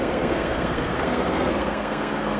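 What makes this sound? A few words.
loader engine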